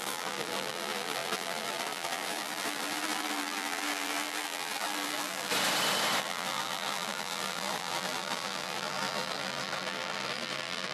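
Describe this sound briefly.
GE ES44AC diesel-electric locomotive with its twelve-cylinder engine, leading a loaded grain train. Its engine and the train's running noise grow steadily louder as it approaches.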